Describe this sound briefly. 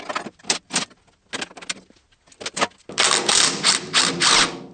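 Scattered small metallic clicks and clatter of tools and parts being handled.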